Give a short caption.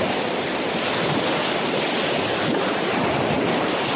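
Sea surf.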